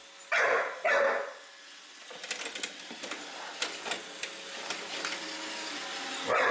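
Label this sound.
dog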